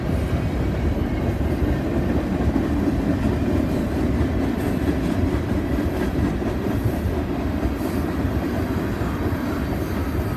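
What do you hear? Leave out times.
Pan Am Railways freight train's cars rolling past on the rails: a steady rumble of steel wheels on track.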